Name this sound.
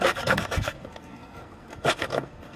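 scraper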